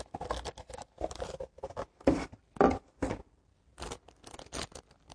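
Small cardboard box and plastic parts bags being handled and opened: a run of faint, irregular rustles, crinkles and light scrapes that stops about five seconds in.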